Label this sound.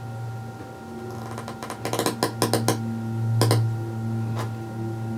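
clicking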